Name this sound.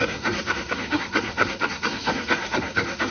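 dog panting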